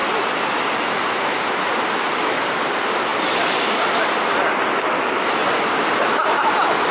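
Steady rushing noise of idling city buses and street traffic, with a few brief, louder sounds about six seconds in.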